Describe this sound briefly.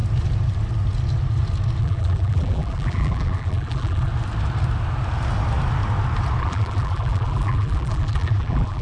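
Steady low rumble of wind buffeting the microphone of a handlebar-mounted action camera on a moving bicycle.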